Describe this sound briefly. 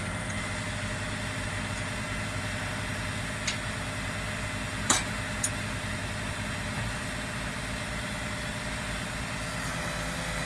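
Boom truck's engine running steadily with a low hum as the crane is worked.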